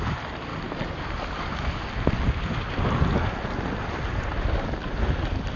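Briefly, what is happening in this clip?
Skis scraping and hissing over groomed snow on a downhill run, the rush swelling and fading several times, with wind buffeting the microphone.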